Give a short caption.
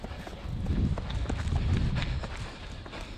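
A runner's footfalls on a dirt trail, repeating at a steady running pace.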